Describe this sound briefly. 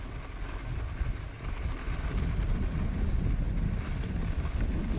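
Wind buffeting the microphone of a moving bike, with a steady low rumble of travel underneath.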